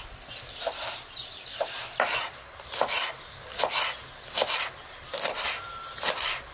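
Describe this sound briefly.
Kitchen knife slicing bell peppers on a wooden cutting board.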